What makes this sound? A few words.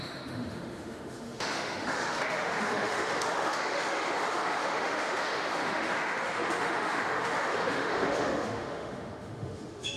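applause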